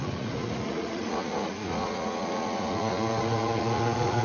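Xpro 50cc two-stroke mini pit bike engine buzzing at steady revs. Its note drops away briefly about a second in, then comes back steady.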